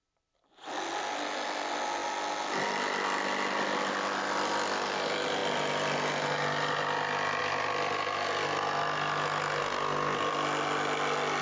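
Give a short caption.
Makita cordless jigsaw running and cutting a curve through a plywood board, guided round a circle by its compass-point guide rule.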